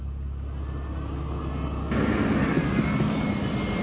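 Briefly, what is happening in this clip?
Jeep Wrangler's engine running at low revs as it crawls over a rock ledge.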